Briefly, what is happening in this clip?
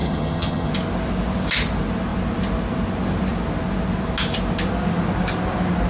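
Small parts and tools being handled during a laptop repair.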